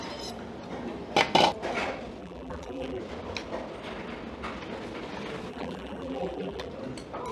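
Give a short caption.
Metal spoon clinking and scraping against bowls as rice is scooped from a stainless steel rice bowl into an earthenware pot of soup and stirred in. Scattered sharp knocks.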